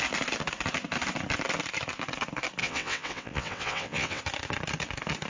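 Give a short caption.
A 10,000-wala string of firecrackers (saravedi) going off in a rapid, continuous barrage of bangs.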